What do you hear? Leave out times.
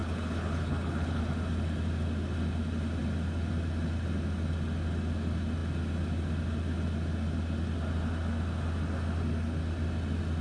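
Cabin noise of a small turboprop airliner in flight, heard from inside the cabin: a steady, unchanging low engine and propeller hum with airflow hiss over it.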